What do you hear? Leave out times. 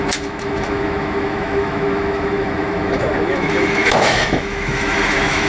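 SIG P210 9 mm pistol fired in an indoor range.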